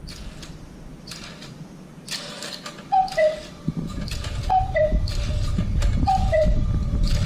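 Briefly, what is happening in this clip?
Meccano-built electromechanical cuckoo clock striking nine o'clock.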